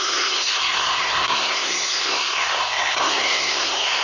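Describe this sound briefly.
Chicago Electric sliding compound miter saw running and cutting through a 4x4 wooden post, with the head tilted for a bevel cut.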